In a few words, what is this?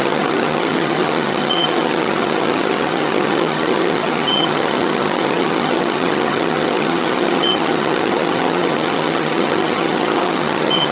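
touch screen beep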